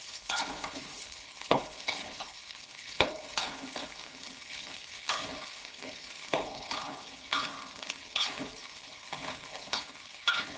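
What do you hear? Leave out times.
Nasi goreng being stir-fried in a steel wok.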